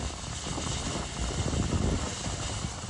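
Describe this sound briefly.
Lambton Tank No. 29, an 0-6-2 steam tank locomotive, moving slowly with steam hissing from its open cylinder drain cocks, over a low rumble and scattered knocks from the wheels and motion.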